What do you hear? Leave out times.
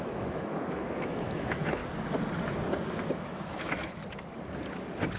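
Sea water sloshing and splashing around a surfboard close to the microphone as the surfer paddles, with wind buffeting the microphone.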